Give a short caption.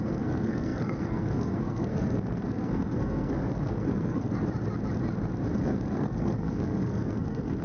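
Boeing 737-800's CFM56-7B turbofan engines at takeoff thrust during the takeoff roll, heard inside the cabin over the wing: a steady, loud, deep engine noise.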